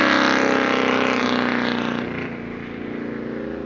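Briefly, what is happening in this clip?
A 2012 Ford Mustang GT's 5.0 Coyote V8, running catless through long-tube headers, an off-road X-pipe and a Borla ATAK axle-back, driving past.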